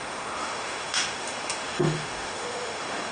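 A sharp metallic click about a second in, then a fainter one half a second later: stainless big game pliers squeezing a Mustad 4202 open-eye gang hook's eye closed around a crane swivel. Heard over a steady low hiss.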